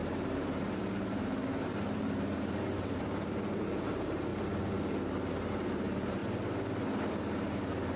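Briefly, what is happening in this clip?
Large-displacement Komatsu marine diesel of a water-jet boat running steadily at speed, its exhaust a loud, deep drone, over the rush of the wake.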